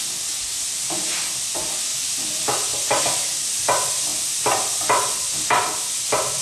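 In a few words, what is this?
kitchen utensil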